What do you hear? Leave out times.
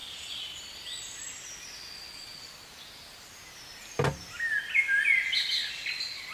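Birds chirping.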